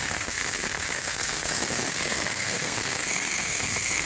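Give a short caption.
Cooking oil and thin slices of meat sizzling on a hot flat stone.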